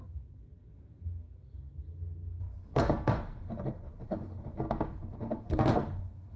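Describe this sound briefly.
Metal parts of a rusty revolver being handled: a few faint clicks.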